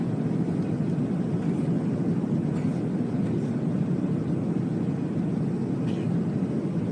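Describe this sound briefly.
Jet airliner engines at takeoff power heard from inside the passenger cabin.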